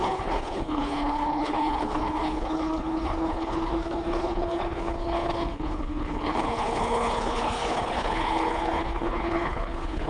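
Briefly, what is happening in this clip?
Porsche 911 GT3 RS flat-six engine heard from inside the cabin at track speed.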